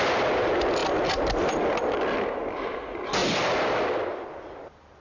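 Two gunshots about three and a half seconds apart, fired at a running wild boar, each dying away over a second or more.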